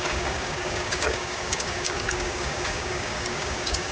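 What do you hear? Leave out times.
Scattered light clicks and taps of hands handling the plastic casing and parts of an opened laptop, over a low steady rumble and faint hum.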